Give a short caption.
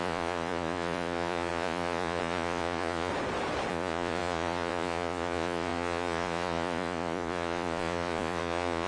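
Steady rush of wind and road noise from a car travelling at highway speed, with no breaks or separate events.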